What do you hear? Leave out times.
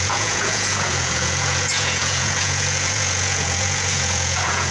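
SK50UR mini excavator's diesel engine running steadily, with scattered sharp knocks and clatters from the bucket working through broken bricks.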